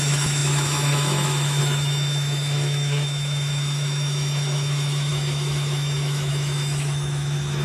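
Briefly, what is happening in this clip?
CNC 2417 desktop router's spindle motor running steadily while its bit engraves characters into a board: a constant low hum with a thin, high whine.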